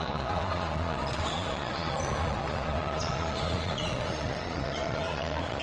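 Echoing din of a large sports hall during an indoor volleyball game, with a few short sneaker squeaks on the hardwood court and faint knocks of play.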